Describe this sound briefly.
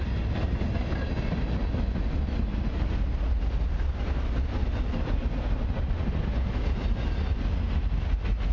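Long mixed freight train of autoracks, a boxcar and tank cars rolling past: a steady rumble of steel wheels on rail, dotted with many small clicks.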